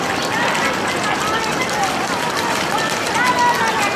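A flock of flamingos gabbling, many short calls overlapping one another, with one longer held call near the end.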